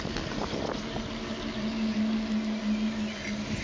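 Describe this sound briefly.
Bicycle rolling over tarmac.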